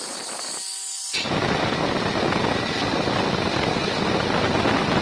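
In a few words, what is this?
power tools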